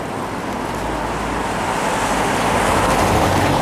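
A car passing on a wet road: tyre hiss and low engine rumble swell to a peak about three seconds in, then fade.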